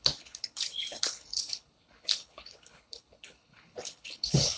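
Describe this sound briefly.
Boiled peanut shells being split open by hand, a scattered run of soft, irregular cracks and wet squishes, with some chewing.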